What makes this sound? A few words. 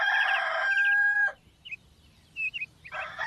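rooster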